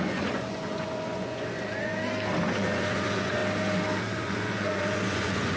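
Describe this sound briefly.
Small electric motor and plastic gearbox of a corded toy excavator whirring steadily as its arm and bucket work, with scattered clicks and sand scraping and spilling.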